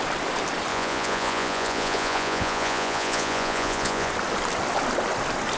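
Small mountain creek flowing, a steady rush of water with faint light ticks now and then.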